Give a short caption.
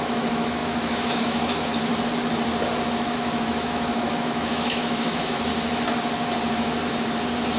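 Steady whoosh and hum of a commercial kitchen exhaust hood fan, with a few short sizzles as marinated chicken pieces are laid on the hot char-grill grate.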